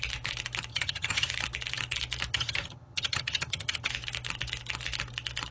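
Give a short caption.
Typing on a Geonworks Frog TKL mechanical keyboard with broken-in Cherry MX Brown tactile switches on a polycarbonate plate and CRP R4 keycaps: a dense, scratchy clatter of keystrokes.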